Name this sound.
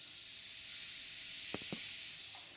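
radiator bleed valve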